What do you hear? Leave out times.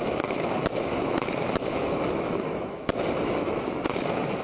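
Fireworks display going off close by.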